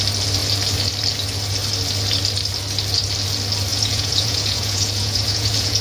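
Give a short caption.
Breaded pork chops sizzling steadily in hot oil in a frying pan, with a few scattered pops. A steady low hum runs underneath.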